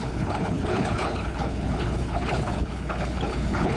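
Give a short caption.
Heavy diesel construction machinery running steadily, with frequent knocks and clatter over a constant low engine drone.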